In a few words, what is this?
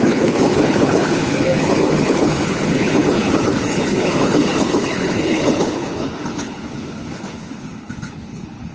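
train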